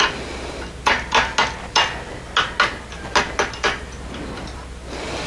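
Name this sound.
hammer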